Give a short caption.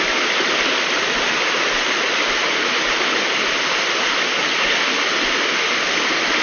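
Steady rush of a small woodland creek's flowing water.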